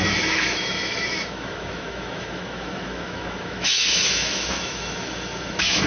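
M7 electric railcar running, heard from inside its restroom: a steady low rumble, with three short hissing bursts about a third of half a second in, about three and a half seconds in and near the end, two of them carrying a brief thin squeal.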